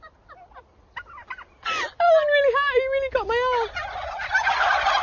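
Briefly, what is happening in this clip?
A large flock of domestic turkeys gobbling all together in two loud bursts, each right after a woman's shout.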